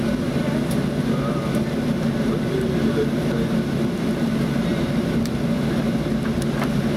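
Steady cabin hum and rumble of a Boeing 737-800 taxiing after landing, its CFM56-7 engines running low under the wing.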